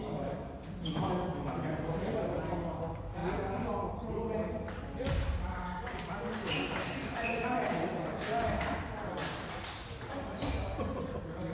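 Table tennis ball being hit back and forth in a rally, sharp repeated clicks of the ball on paddles and the table, with people talking.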